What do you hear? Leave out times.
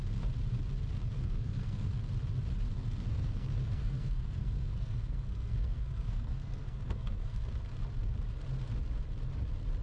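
Heavy rain falling on a car's roof and windscreen, heard from inside the cabin, over a steady low rumble of the car and its tyres on the wet road.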